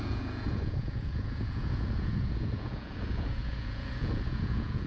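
BMW GS 650 motorcycle under way, a steady low rumble of engine and ride noise mixed with wind buffeting the microphone.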